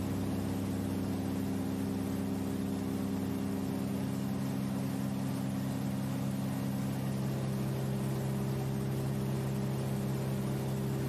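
Steady drone of a PBY-5A Catalina's two Pratt & Whitney R-1830 Twin Wasp radial engines in climbing flight, heard inside the cockpit.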